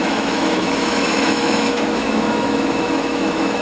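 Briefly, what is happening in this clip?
24-inch Rockford hydraulic shaper running, its hydraulic drive giving a steady hum while the ram strokes the cutting tool back and forth across a milling vise.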